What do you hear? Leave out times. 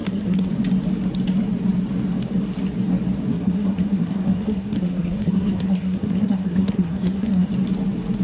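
A steady low droning hum from a background ambient-noise track, unchanging throughout, with scattered small metallic clicks and taps of the pen's chrome parts being handled.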